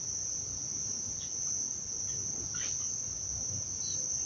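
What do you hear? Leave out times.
A continuous high-pitched insect drone holds steady throughout.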